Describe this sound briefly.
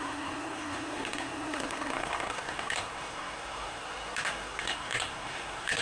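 Irregular key clicks on the TRS-80 Model 4 computer's keyboard.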